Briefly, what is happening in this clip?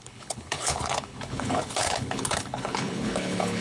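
Scattered clicks, taps and small rattles of an amplifier board, its wires and hand tools being handled on a workbench.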